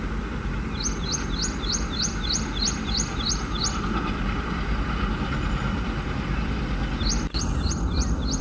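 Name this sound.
diesel locomotive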